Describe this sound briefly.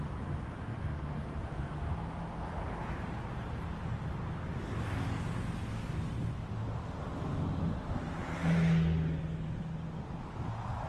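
Steady rumble of road traffic.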